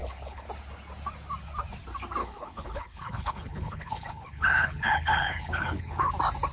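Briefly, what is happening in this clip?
Burmese game chickens clucking around the wire cages.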